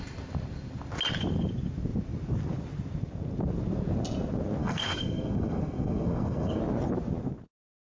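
Metal baseball bat hitting pitched balls twice, about four seconds apart, each contact a sharp crack with a short ringing ping, over wind on the microphone. The sound cuts off abruptly near the end.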